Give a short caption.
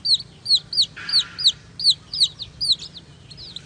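Baby chicks peeping nonstop.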